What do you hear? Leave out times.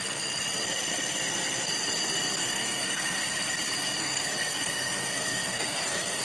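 Rotary hammer boring a 4-1/4-inch hole saw through a brick wall, running steadily under load. It makes a dense grinding noise with several high, steady ringing tones over it.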